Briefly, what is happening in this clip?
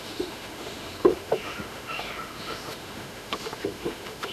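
Several songbirds singing and calling, short chirps and a rapid trill of quickly repeated notes, over a faint outdoor background. A few sharp clicks or taps cut in.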